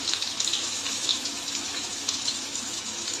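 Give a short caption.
Marinated chicken pieces deep-frying in hot oil in an aluminium kadai.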